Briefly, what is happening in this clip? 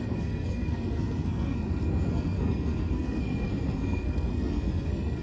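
A Union Pacific limestone freight train's hopper cars rolling past: a loud, steady rumble of steel wheels on rail, with a few thin, steady high tones ringing above it.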